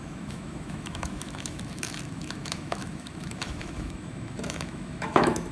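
Knife prying open a durian's spiky husk: scattered small clicks and crackles, with one louder, brief crunch about five seconds in.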